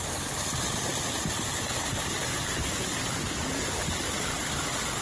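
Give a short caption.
Steady rushing outdoor noise, water-like, with faint low knocks.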